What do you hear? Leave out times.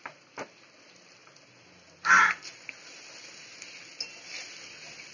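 A metal spoon stirring flattened rice in a metal cooking pot, scraping and clinking against the pot at irregular moments.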